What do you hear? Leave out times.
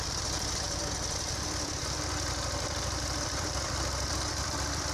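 1930 BSA 770 cc V-twin motorcycle engine running steadily while the bike is ridden along the road. Its sound dips briefly a couple of times.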